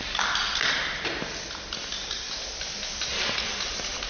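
A couple of sharp taps, the second and loudest about a second in, each with a brief ringing, over a low steady background hum.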